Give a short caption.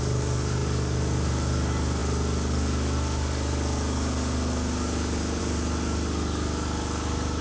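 Electric piston air compressor running steadily and loudly, pumping up its tank after starting.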